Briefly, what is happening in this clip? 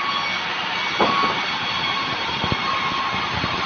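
Large band-saw mill running and sawing bengkirai hardwood, a steady high-pitched noise, with the log carriage rolling on its rails.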